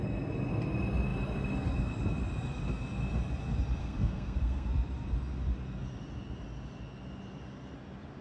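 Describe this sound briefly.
R142 subway train pulling out of the station and moving away.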